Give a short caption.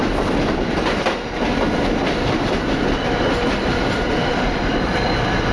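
NJ Transit GP40 diesel locomotive passing.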